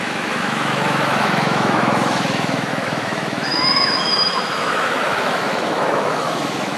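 Background motor-vehicle noise, a steady rushing hum that swells about a second in and stays up, with a few short high whistles in the middle.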